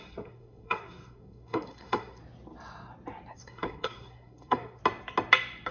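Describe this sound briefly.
Wooden spoon scraping and knocking against a plate in a dozen or so short strokes, gathering up the last of the rice and sauce.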